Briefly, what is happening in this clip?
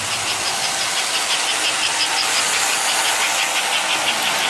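1958 American Flyer S-gauge toy steam locomotive and its train running on the track close by: a steady electric motor hum with a fast, even clatter of wheels on the rails.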